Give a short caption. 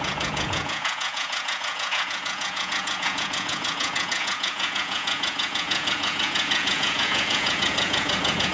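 John Deere 830 two-cylinder diesel tractor running steadily under belt load, turning over the big Buckeye oil engine in an attempt to start it; the engine is being cranked but is not firing, and the drive belt is slipping heavily.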